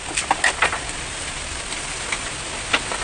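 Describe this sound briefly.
Light plastic clicks and taps from a motorcycle headlight cowl being pressed and fitted back into place by hand.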